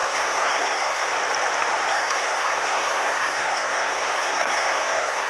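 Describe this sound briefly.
Small mountain stream running over stones: a steady, even rush of water, with a couple of faint brief clicks.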